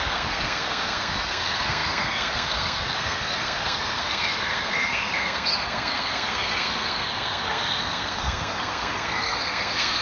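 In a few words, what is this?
motorway traffic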